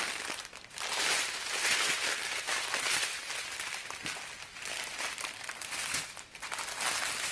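Thin plastic packaging, the small bags of diamond painting rhinestones, crinkling and rustling as it is handled and packed. The crinkling comes in uneven spells, louder for a couple of seconds at a time.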